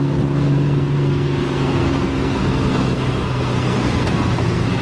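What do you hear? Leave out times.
Tuk-tuk engine running, heard from inside the open-sided passenger compartment along with road and traffic noise.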